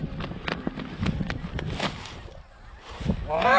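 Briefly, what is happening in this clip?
Goose honking in several loud bursts of rising and falling honks and clucks, with runs of rapid clicks between the bursts.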